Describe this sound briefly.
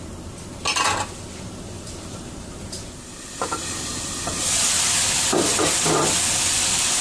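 Metal ladle stirring chicken pieces in a metal wok, clinking and scraping against the pan at irregular intervals while the meat sizzles softly.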